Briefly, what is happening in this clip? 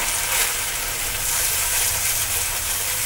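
Hot oil sizzling steadily in a wok as a blended fried-onion and green-chilli paste fries with ginger-garlic paste, stirred with a silicone spatula. A few brief clicks of the spatula stand out.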